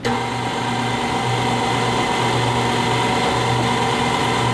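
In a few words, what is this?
stand mixer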